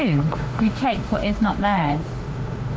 Thorncombe Woods, Dorset, UK - Woodland stories
Dorset Forest School Leader telling stories to children in the woods.
Sounds in Nature workshop run by Gabrielle Fry. Recorded using an H4N Zoom recorder and Rode NTG2 microphone.